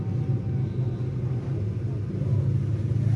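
A steady low hum with a faint background rumble.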